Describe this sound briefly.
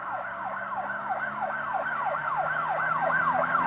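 Siren wailing in a fast yelp.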